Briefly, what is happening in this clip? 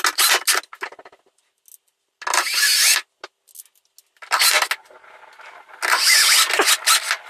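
Screwdriver work and handling of the M-Audio Hammer 88 keyboard's plastic casing and keybed during reassembly: irregular bursts of clicks, scrapes and rattles with short pauses between them.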